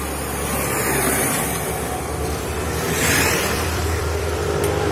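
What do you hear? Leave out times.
A motor vehicle passing by.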